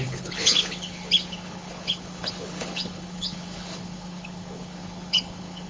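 Newly hatched domestic chicken chick peeping: short, scattered high peeps, each rising and falling in pitch, with a lull in the middle and a few more near the end. A steady low hum runs underneath.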